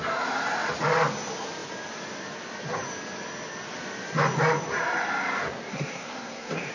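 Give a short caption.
Miyano BND 34T CNC lathe running an automatic machining cycle.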